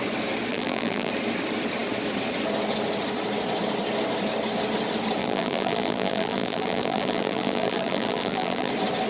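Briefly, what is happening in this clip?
Epilog laser engraver running while raster-engraving wood: a steady mechanical whir from the head shuttling rapidly back and forth.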